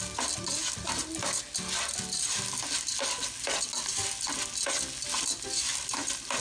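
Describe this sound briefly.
Lentils frying in hot oil in a pot, stirred with a spatula: a steady sizzle under many sharp clicks and scrapes of the spatula against the pot.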